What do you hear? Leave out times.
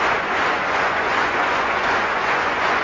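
Theatre audience applauding steadily, a dense unbroken clapping.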